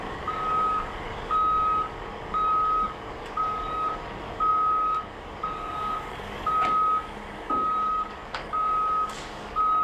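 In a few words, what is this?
excavator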